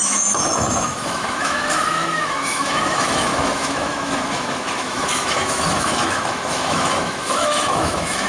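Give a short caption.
A 2011 Peterbilt 320 garbage truck with a Wayne Curbtender body is running as it creeps along the curb.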